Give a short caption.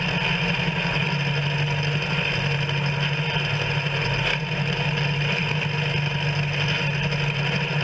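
Allis-Chalmers WD tractor's four-cylinder engine running steadily under load while its mounted two-row corn picker works through standing corn.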